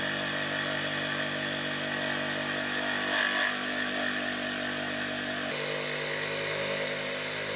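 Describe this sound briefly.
Electric power tools working wood in several separate runs.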